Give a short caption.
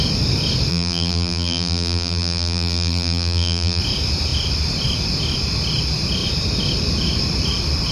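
Night insect chorus.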